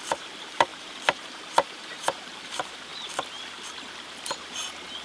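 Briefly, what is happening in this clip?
Heavy crescent-bladed chopping knife chopping chili peppers and garlic on a wooden cutting board.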